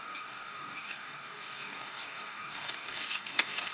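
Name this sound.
remote buttons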